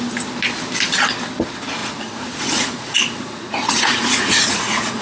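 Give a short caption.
A cardboard mailer being opened by hand: scattered scrapes, rustles and light clicks of cardboard and packing.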